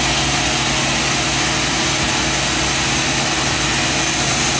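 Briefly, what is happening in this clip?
Sawmill machine running steadily, its motor giving an even drone with a constant low hum and no cuts or changes.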